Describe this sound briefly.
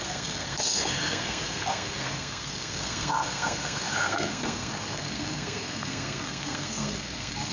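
Sweet mathri dough frying in hot refined oil in a steel kadhai on a low flame: a steady sizzle of bubbling oil.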